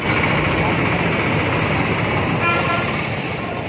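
Street traffic noise with motorcycles passing, and one short vehicle-horn toot about two-thirds of the way through.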